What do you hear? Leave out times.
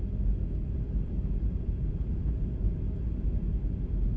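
Steady low rumble inside a jet airliner's cabin on approach: engine and airflow noise, with a few faint clicks.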